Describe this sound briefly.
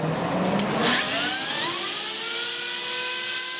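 A CNC machine's router and its dust-collector vacuum starting up.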